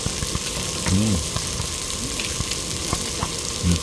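Pork neck sizzling on a small tabletop grill, a steady hiss with a few light clicks. A short low voiced hum about a second in.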